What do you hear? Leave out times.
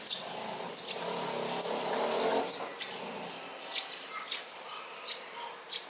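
Sparrows chirping.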